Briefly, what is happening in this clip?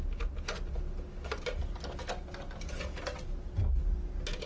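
Small plastic parts of a model railway turntable motor kit being handled and clicked together by hand: a run of light, irregular clicks and taps.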